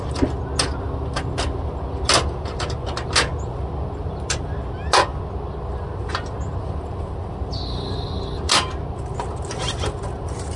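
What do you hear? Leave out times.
A handful of irregular sharp knocks over a steady low rumble.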